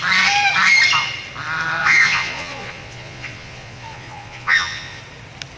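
Long-tailed macaque calls: a run of short, high-pitched cries over the first two and a half seconds, then one brief call near five seconds.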